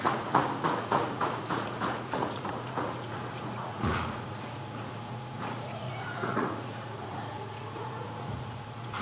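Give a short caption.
Footsteps on a hard tiled floor.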